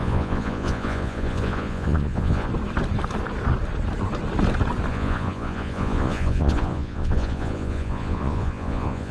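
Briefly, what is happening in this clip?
Mountain bike riding down a dirt singletrack: tyres rolling over loose dirt, a steady rushing noise, and frequent short clicks and rattles from the bike.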